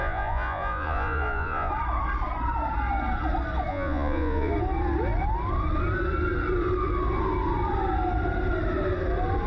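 Several emergency sirens of a fire truck convoy wailing at once, their pitches rising and falling in slow sweeps out of step with each other. A quick yelping warble comes in for a couple of seconds near the start. Under them is the steady low rumble of the moving truck.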